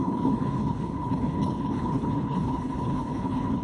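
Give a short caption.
Steady cabin noise of an Airbus A320-family jet airliner on approach, heard from a window seat: an even low rumble of engines and airflow with a thin, steady whine above it.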